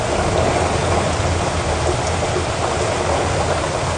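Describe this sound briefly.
Car driving in rain: a steady hiss of rain and tyres on the wet road over a low road rumble.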